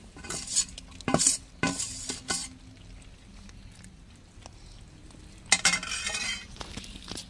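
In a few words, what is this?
cat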